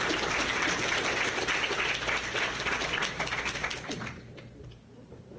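Audience applauding: many hands clapping together, dying away about three and a half to four and a half seconds in.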